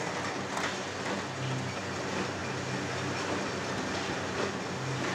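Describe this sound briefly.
Steady industrial machinery noise in a steel forging shop.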